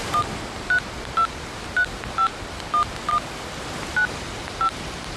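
Touch-tone telephone keypad dialling a number: ten short two-note beeps at an uneven pace, over a steady hiss.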